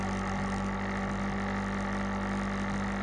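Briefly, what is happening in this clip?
Motorcycle engine running at road speed, heard from a camera on the moving bike.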